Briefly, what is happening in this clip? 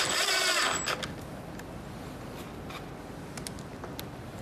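Cordless drill/driver driving screws through a brass door strike plate into a wooden door jamb.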